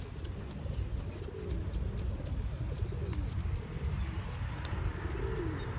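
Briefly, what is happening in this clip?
Pigeons cooing over and over in low, arched calls, with a steady low rumble underneath and a few faint higher chirps.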